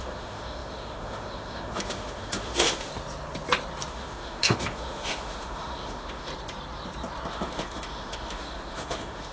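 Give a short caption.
A few sharp clicks and light knocks of metal parts as the cam cover is worked free and lifted off a Toyota 4A-GE twin-cam engine, over a faint steady hum.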